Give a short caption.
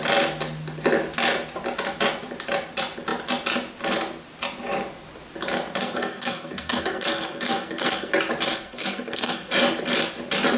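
Quick dabbing and scraping strokes of a painting tool laying thick oil paint onto a stretched canvas.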